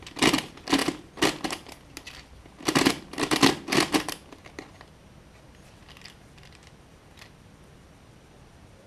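Unmagnetised plastic skewb and 2x2x2 hybrid twisty puzzle being turned by hand: a run of clacks and clicks as the pieces snap round. The turning stops about four seconds in, leaving only a few faint ticks.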